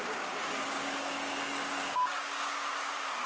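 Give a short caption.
Electric blower running steadily with a rising motor whine as it spins up, blowing a toilet-paper roll off its nozzle into a long streamer. Two short, loud beeps cut in.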